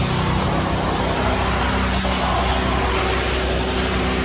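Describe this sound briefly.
Pressure washer running.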